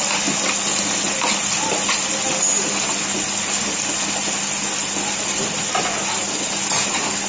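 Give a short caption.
Tomato and onion-garlic-ginger paste sizzling and bubbling in hot oil in a non-stick pan, with small crackles.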